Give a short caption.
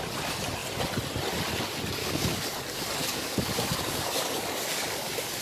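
Water rushing and splashing along the hull of a moving catamaran, with wind buffeting the microphone; a steady noise.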